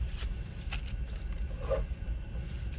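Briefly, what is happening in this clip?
Hands handling a cardboard album package and its photo pages, with scattered soft paper rustles and light taps as the panels are unfolded and turned, over a steady low rumble.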